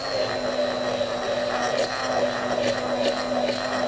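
Electric immersion blender running steadily in a tall glass jar, emulsifying an egg-yolk Caesar dressing as sunflower oil is poured in bit by bit. A steady motor whine with a few light clicks.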